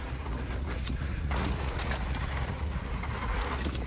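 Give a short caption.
Mountain bike running fast down a dirt trail: a steady heavy rumble of wind on the microphone and tyres on the ground, with scattered knocks from the bike over rough ground.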